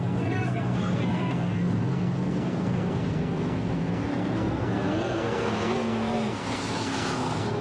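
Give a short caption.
Dirt-track race car engines running at low, steady revs under a yellow caution, with grandstand crowd chatter over them.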